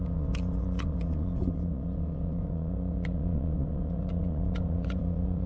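A steady mechanical hum with several low tones underneath, and scattered sharp clicks and taps as a fuse housing is worked apart by hand.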